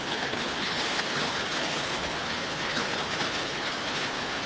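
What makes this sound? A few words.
rain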